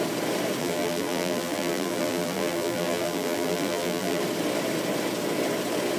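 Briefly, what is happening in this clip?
Laser engraver running through an engraving job: a steady mechanical hum and whir that does not change.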